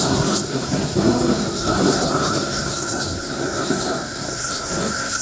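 Handheld propane torch running with a steady hissing blast, its flame held into a pile of lump charcoal to light it.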